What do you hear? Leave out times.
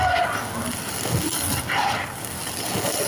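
Hands scooping and crumbling dry, dusty red sand-cement mixed with small stones: gritty crunching and pouring in irregular strokes.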